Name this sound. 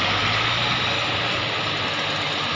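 excavator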